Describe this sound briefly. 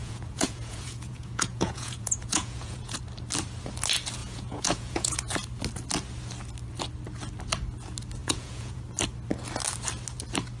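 White slime with yellow clay worked into it, pressed and kneaded by hand, giving many sharp, irregular clicks and pops.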